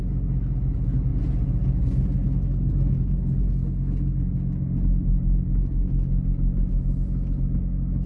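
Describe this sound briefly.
Heavy truck's diesel engine running steadily at a constant speed.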